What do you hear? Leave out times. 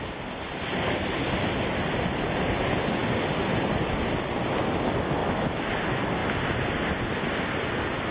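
Sea surf breaking on a stony beach, with wind blowing across the microphone.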